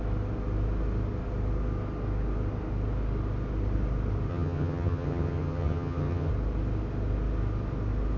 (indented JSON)
{
  "title": "berlin: friedelstraße - the city, the country & me: sewer works",
  "date": "2014-01-27 10:18:00",
  "description": "drone of sewer works site\nthe city, the country & me january 27, 2014",
  "latitude": "52.49",
  "longitude": "13.43",
  "altitude": "46",
  "timezone": "Europe/Berlin"
}